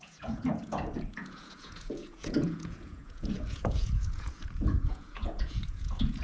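A knife skinning a wet scorpion fish fillet, with irregular soft scrapes and taps of the blade and the flesh being handled.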